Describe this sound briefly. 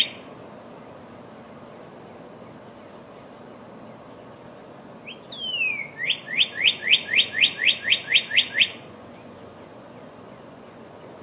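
Northern cardinal singing two phrases.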